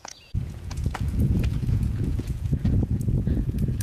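Footsteps and a pushchair's wheels rolling over asphalt while it is pushed uphill: a low rumble with many small knocks and rattles that starts suddenly about half a second in.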